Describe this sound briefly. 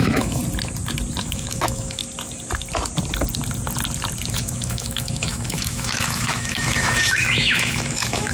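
Two cats chewing and crunching dry kibble soaked in cat milk close to the microphone, in quick, irregular crunches.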